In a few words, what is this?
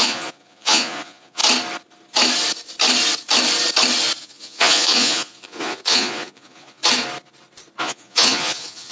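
power tool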